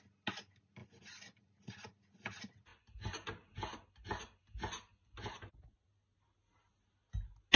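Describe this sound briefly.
Kitchen knife chopping salted radish into small pieces on a wooden cutting board, one blade stroke after another.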